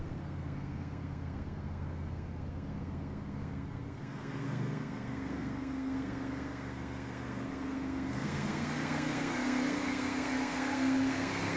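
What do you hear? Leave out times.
Freshly rebuilt 461 cubic inch Pontiac V8 running on an engine dyno during a short load pass. It runs steadily.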